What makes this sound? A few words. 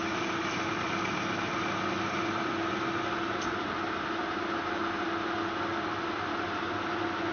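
lathe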